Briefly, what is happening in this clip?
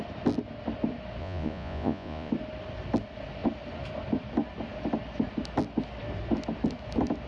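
Kintetsu electric commuter train running, heard from inside the carriage: a steady hum under low rumble, with frequent irregular clicks and knocks from the wheels running over the track.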